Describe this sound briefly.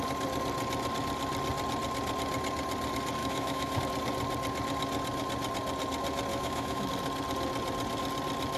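Brother HC1850 computerized sewing machine sewing out a lettering stitch.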